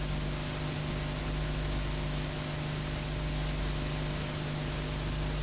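Steady hiss with a low, even electrical hum: the background noise of the recording, with no other sound standing out.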